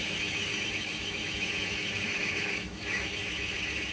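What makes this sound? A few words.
lathe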